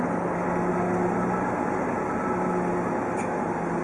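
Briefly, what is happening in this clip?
Cabin sound of an Orion VII hybrid-electric city bus under way: a steady drivetrain hum.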